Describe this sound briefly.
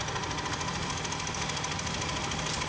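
Small go-kart engine idling with a rapid, even putter.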